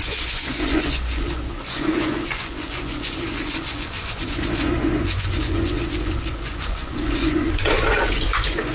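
A toothbrush scrubbing a small wet model car part, with quick back-and-forth bristle strokes in runs and a short pause about four and a half seconds in.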